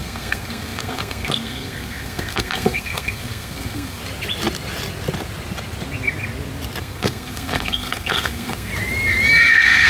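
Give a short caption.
Light knife taps and scrapes on a wooden cutting board as slits are cut into small bitter gourds, coming as scattered short ticks.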